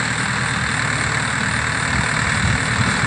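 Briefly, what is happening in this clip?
Farm tractor's diesel engine running steadily under load while it drives a mini round baler baling rice straw, a constant low engine hum with machinery noise over it.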